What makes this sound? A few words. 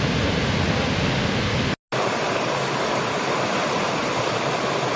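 waterfall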